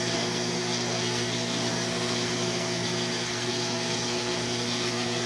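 Microwave oven running with its outer cover off: a steady electrical hum over the cooling fan's rush while it heats a cup of water. The magnetron is working, confirming only the fuse had failed.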